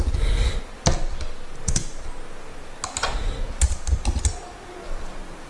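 Typing on a computer keyboard: irregular key clicks, some single, some in short quick clusters.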